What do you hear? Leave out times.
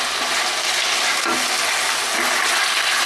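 Raw chicken pieces frying in hot oil with sautéed onions in a non-stick pan.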